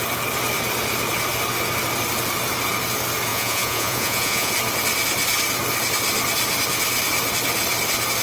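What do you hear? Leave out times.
A vertical bandsaw runs while its blade shaves a thin strip off the edge of a particleboard piece that rides against the back of the blade. It makes a steady hiss of cutting over a low motor hum, with a few steady tones, and holds the same level throughout.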